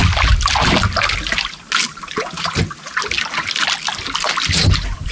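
Sea water lapping and splashing against the hull of a small outrigger boat, with wind rumbling on the microphone in the first second or so. A single thump comes near the end.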